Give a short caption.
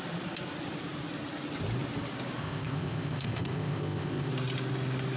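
BMW M50NV straight-six, fitted with a lightweight flywheel, heard from inside the cabin as it revs up through the gears.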